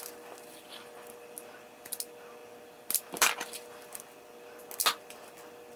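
Self-adjusting wire strippers cutting and stripping insulated wire ends: several separate sharp clicks and snaps of the jaws and handles, the loudest about three and four and a half seconds in. A faint steady hum runs underneath.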